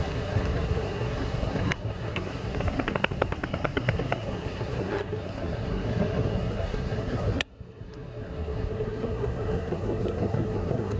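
Wind rumbling on the microphone aboard a small fishing boat, over a steady motor hum. Two sharp clicks, about one and a half seconds in and again near the middle.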